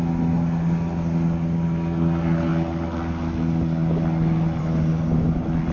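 An engine running steadily at an even speed, its pitch holding level throughout.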